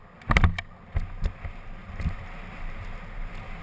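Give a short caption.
Downhill mountain bike rattling and knocking over a rough dirt and rock trail, with tyres crunching and a heavy low rumble of wind on the rider's camera microphone. The clatter is busiest and loudest on two fast stretches.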